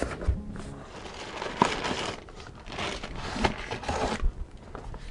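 Handling of unboxing packaging: a cardboard accessory box and plastic-wrapped accessories rustling and crinkling in irregular bursts, with a couple of light knocks.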